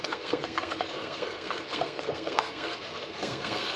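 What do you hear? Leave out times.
Wire whisk beating thin gram-flour batter in a steel bowl: continuous wet swishing and slapping, with frequent light ticks of the whisk against the bowl.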